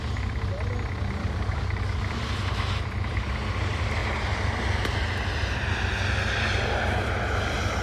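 Off-road 4x4's engine revving hard as it climbs a snowy slope, heard from a distance over a steady low rumble; about halfway through the engine note grows louder and its pitch falls slightly.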